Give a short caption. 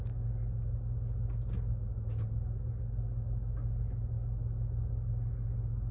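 Steady low rumble of an overnight highway bus in motion, heard from inside a passenger compartment.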